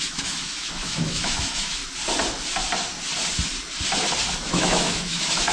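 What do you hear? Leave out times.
Paintbrush stroking paint onto a plastered wall: a repeated rough rubbing swish, stroke after stroke.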